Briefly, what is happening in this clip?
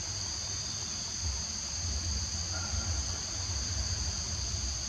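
A steady, high-pitched insect drone of cicadas or crickets, holding two even pitches, over a faint low rumble.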